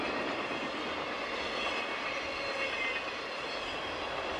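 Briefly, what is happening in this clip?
Intermodal freight train of double-stack container cars rolling past at speed: a steady, loud rumble of wheels on rail, with short high wheel-squeal tones coming and going.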